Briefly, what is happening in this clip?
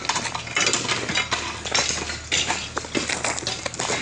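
A hoe scraping and chopping through loose brick rubble and gravel, the stones crunching and clinking in many irregular sharp clicks.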